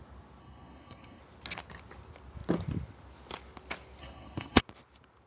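Handling noise: scattered clicks and knocks over a low steady rumble, with a cluster of knocks a little before the middle and one sharp click near the end, after which the rumble stops.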